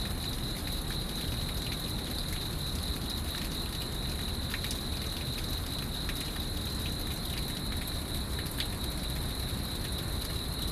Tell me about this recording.
Cicadas, The sound of water, Sony PCM D50